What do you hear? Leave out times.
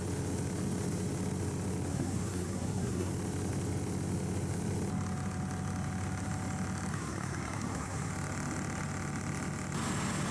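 Small passenger ferry's engine running steadily at cruising speed, a loud low hum over the rushing wash of the boat's wake. The tone shifts abruptly several times.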